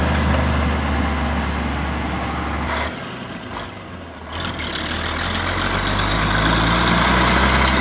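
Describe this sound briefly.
Diesel engine of a BM Bison tractor, re-engined with a Volvo Viking truck engine, running as the tractor drives.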